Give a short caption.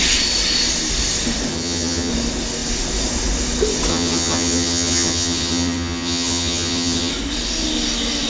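Electric suburban train running on the rails, heard from the driver's cab: a steady rumble with a high-pitched wheel squeal that comes and goes.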